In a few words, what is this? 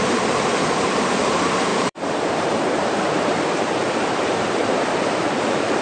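water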